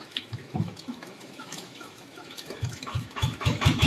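Live catfish slithering and slapping wetly against each other and a plastic tarp as they are handled, with scattered clicks. About three seconds in, an engine starts running with a steady low throb of about six beats a second, and it grows louder.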